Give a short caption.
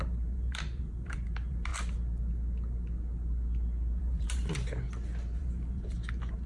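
Fingernails picking and peeling small pieces of cut heat-transfer vinyl off its backing on a light pad.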